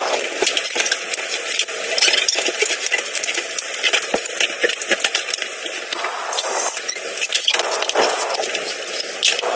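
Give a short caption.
Irregular small clicks, taps and scrapes of plastic and wire parts being handled and fitted together as a 1984 Britânia B30 L desk fan is reassembled, including its wire grille.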